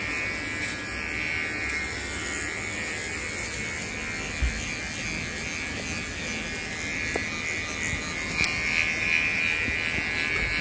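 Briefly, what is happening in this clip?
Small handheld electric pet trimmer running with a steady buzz as it is worked through a Yorkshire terrier's coat.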